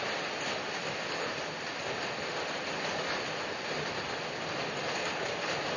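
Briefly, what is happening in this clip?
Heavy rain hammering on a corrugated tin roof: a dense, steady clatter of countless drops striking the metal sheets.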